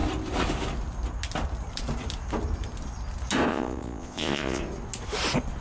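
Several separate sharp knocks and clanks, the loudest about three and a half and four and a half seconds in, from things handled at a charcoal grill.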